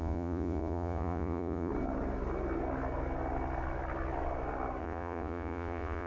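Mil Mi-24 Hind attack helicopter flying a display pass: a steady rapid beat from the main rotor together with the hum and high whine of its twin turboshaft engines.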